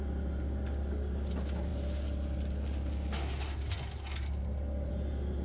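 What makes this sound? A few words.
heavy machinery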